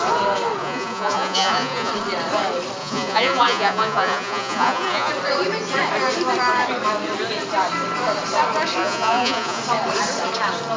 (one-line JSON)
{"title": "New Paltz, NY, USA - Starbucks", "date": "2016-10-27 13:50:00", "description": "Starbucks is attached to the Parker Theater and is a social gather spot for students to study and socialize. The recording was taken using a Snowball condenser microphone and edited using Garage Band on a MacBook Pro. It was taken during a busy time of day and while it was raining outside.", "latitude": "41.74", "longitude": "-74.08", "altitude": "108", "timezone": "America/New_York"}